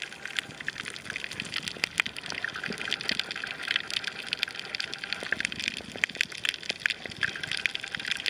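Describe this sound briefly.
Coral reef heard underwater: a dense, unbroken crackle of countless tiny clicks, the typical sound of snapping shrimp on a reef.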